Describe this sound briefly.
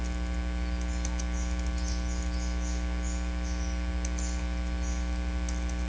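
Computer keyboard typing, quick, faint and irregular keystroke clicks, over a steady low electrical hum.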